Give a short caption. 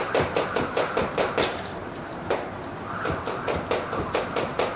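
Speed jump rope doing double-unders.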